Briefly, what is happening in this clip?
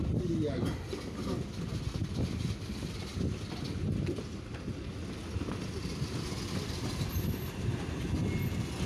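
Passenger coaches rolling out of a station, steel wheels rumbling and clattering over rail joints and points.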